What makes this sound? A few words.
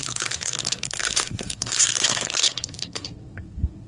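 plastic wrapper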